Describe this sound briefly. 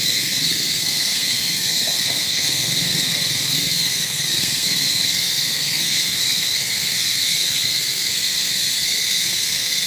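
Steady chorus of insects, a continuous high-pitched buzz that holds the same pitch and level throughout.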